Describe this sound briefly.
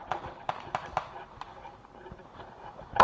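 Irregular sharp clicks and knocks.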